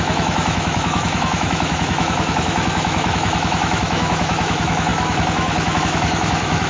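Single-cylinder diesel 'shallow' engine running steadily with a fast, even beat as it drives a mustard oil expeller.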